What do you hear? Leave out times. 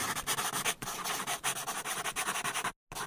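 Pen nib scratching quickly across paper in a rapid run of short strokes, the sound of lines being sketched.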